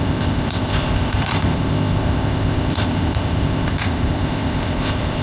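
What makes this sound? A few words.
clicks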